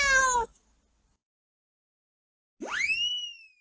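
Two meows: the first, under a second long, falls slightly in pitch; the second, near the end, sweeps sharply up and then slides back down. Between them there is dead silence.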